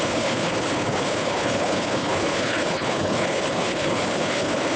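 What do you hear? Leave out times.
Motorboat engine running steadily at towing speed, with a constant rush of wind and churning wake water.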